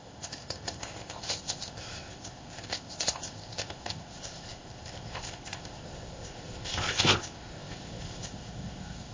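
Scissors cutting painted fabric: scattered short snips and blade clicks, with one longer, louder cut about two-thirds of the way through.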